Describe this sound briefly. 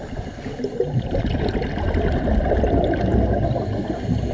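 Scuba regulator breathing heard underwater.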